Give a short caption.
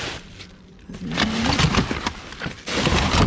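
Hands rummaging through rubbish in a dumpster: plastic bags and wrapping rustling and hard plastic cases knocking together, in a series of loud, irregular bursts.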